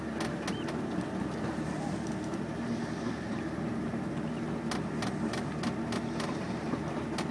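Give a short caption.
Steady low machinery hum carrying across the water, with several even tones in it, and irregular faint clicks and ticks scattered over it.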